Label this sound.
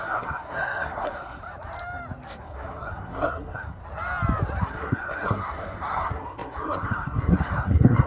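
geese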